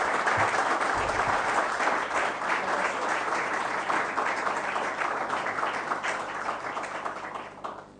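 Audience applauding, the clapping slowly tapering off and stopping near the end.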